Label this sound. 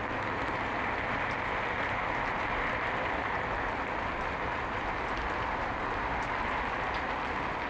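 rain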